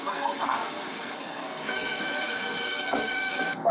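SOTER RS full-body X-ray scanner running as the inmate stands on its platform: a steady, high-pitched whine of several tones that starts about halfway through and cuts off suddenly near the end.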